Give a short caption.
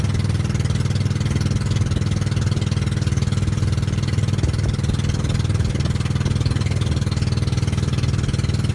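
Small fishing boat's engine running loudly and steadily at an even speed.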